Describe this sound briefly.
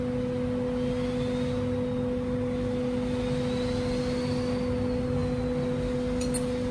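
Steady mechanical hum, a constant low drone, with a few light metallic clicks as wrenches work the collet nut to change the CNC router's bit.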